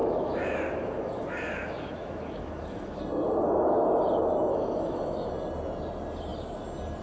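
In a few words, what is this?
roar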